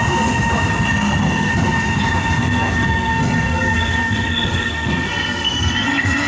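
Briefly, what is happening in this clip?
RegioJet passenger train, an electric locomotive with yellow coaches, rolling slowly past. A steady rumble with scattered clicks from the wheels on the rails runs under a sustained high-pitched squeal of the wheels.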